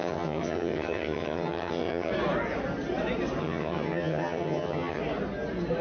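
Steady chatter of many people talking at once in a large hall, overlapping voices with no single voice standing out.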